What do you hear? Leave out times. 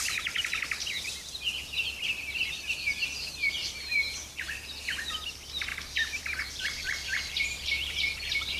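Several songbirds singing and chirping over one another in a busy outdoor chorus, with a steady low hum underneath.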